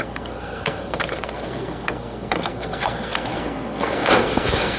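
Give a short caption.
A hand caulk gun being squeezed to lay a bead of caulk.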